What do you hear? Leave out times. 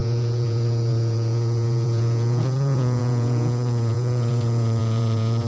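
Giant honeybees buzzing in a steady, low droning hum.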